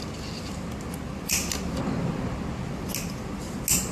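Scissors snipping off excess cotton wool: three short, sharp snips, one about one and a half seconds in and two more near the end.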